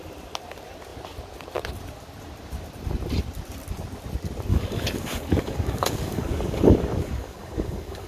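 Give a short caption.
Handling and movement noise of someone climbing into a car's driver seat: scattered knocks, clicks and rustles over a low rumble.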